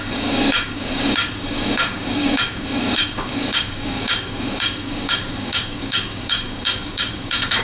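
Farrier's hammer giving a steel horseshoe on the anvil a steady run of light taps, about two a second and quickening near the end, as the toe clip is drawn out from the knocked-up lump.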